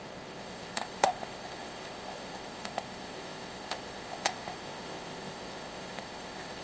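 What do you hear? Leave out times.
Sparse, irregular metallic clicks of a lock pick working the pins of a Baldwin pin-tumbler lock cylinder under a tension wrench.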